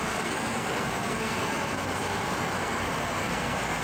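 Hankyu 9000 series electric train, heard from inside car 9108 while running: a loud, steady rumble of wheels on rail with no change in pitch.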